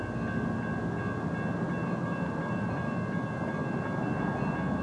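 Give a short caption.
EMD GP39-2 diesel locomotive, its 12-cylinder turbocharged engine running as it rolls slowly toward and past close by.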